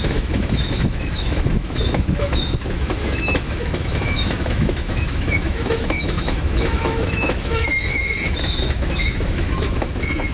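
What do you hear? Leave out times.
Freight train of covered hopper cars rolling past, a steady deep rumble with wheels clacking over the rail joints.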